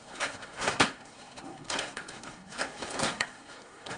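Table hockey game in play: irregular sharp clacks and rattles of the metal control rods and plastic players knocking against the puck and the board, the loudest knock about a second in.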